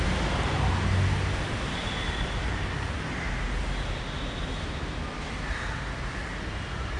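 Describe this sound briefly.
Steady rumble of city road traffic.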